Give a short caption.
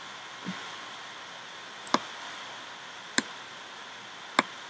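Computer mouse button clicks.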